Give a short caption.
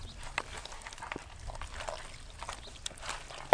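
Wet squelching and slapping of hands working a sauce marinade into a raw chicken in a plastic basin: irregular small squishes and clicks.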